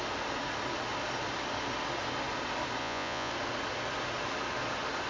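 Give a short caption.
Steady fan whir with a faint low hum.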